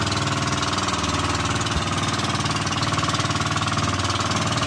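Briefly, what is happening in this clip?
Motorized outrigger boat's engine running steadily under way, with a constant hiss of rushing water and wind over it.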